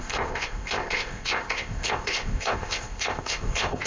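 Hand-pumped bottle jack of a 20-ton shop press being worked stroke after stroke, a sharp click about three times a second, as the press pushes a wheel bearing onto an axle shaft.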